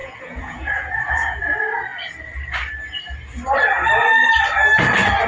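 A rooster crowing, loudest about three and a half seconds in, with a sharp knock about four and a half seconds in.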